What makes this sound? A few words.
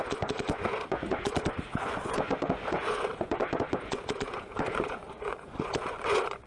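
paintball marker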